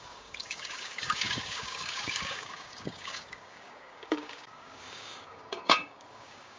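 Water poured from a plastic jug into a metal pot, splashing for about three seconds. A knock follows, then a sharp clink as a glass lid is set on the pot.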